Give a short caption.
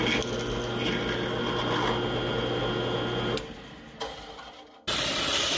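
A few faint clicks.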